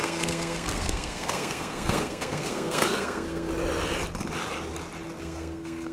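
Inline skate wheels rolling and scraping on asphalt during freestyle slalom footwork, with a steady low hum that comes and goes in the background.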